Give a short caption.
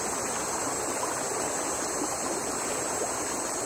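Steady rushing water noise.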